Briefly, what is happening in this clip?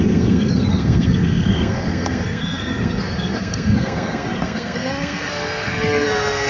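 Steady low rumble of wind on the microphone with faint bird chirps.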